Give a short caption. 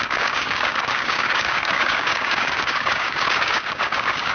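Steady rushing wind noise on the microphone of a scooter riding at road speed. There is no distinct engine note and no separate event.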